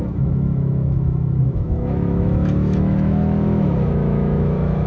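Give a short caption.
Ford Mustang GT's 5.0 L V8 with a loud exhaust, heard from inside the cabin while driving. The engine note climbs and drops back a few times as the car pulls through the gears.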